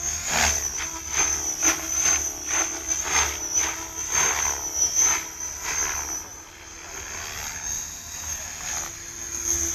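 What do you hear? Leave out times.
Radio-controlled 3D helicopter flying aerobatics overhead. It gives a steady high, slightly wavering whine broken by many short sharp swishes.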